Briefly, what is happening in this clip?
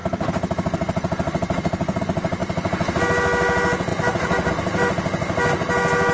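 Fairmont M9 motorcar's 8 hp Fairmont ROC single-cylinder two-stroke engine running steadily under way, a rapid even putt-putt of exhaust beats.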